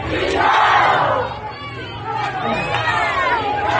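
Crowd of street protesters shouting, with a loud burst of many voices yelling together about half a second in, then fading to scattered overlapping shouts and calls.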